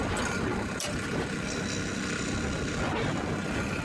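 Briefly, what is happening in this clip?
Mini excavator's small engine running with a rattly beat.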